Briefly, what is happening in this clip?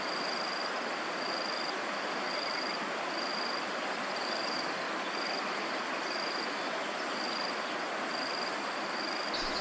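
An insect chirps steadily in an evenly repeated high pulse.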